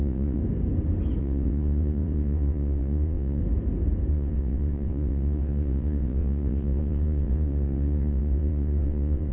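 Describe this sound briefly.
A jet airliner's engines running with a steady low rumble that neither rises nor falls in pitch.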